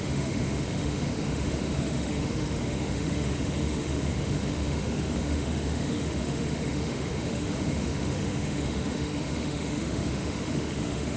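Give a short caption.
Cabin drone of an ATR 72-600 turboprop airliner's engines and six-bladed propellers, heard beside the propeller on approach to landing. The drone is steady, with a faint high whine running through it.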